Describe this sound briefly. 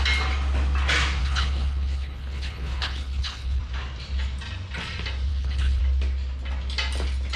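Irregular mechanical clicks and clanks of hand tools and metal parts being worked on, over a steady low hum.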